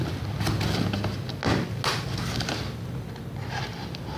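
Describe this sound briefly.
Scissors cutting packing tape on a cardboard box, with irregular taps, clicks and rustling as the box is handled and turned.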